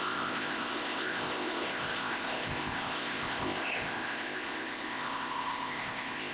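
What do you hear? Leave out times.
Samsung Navibot SR855 robot vacuum.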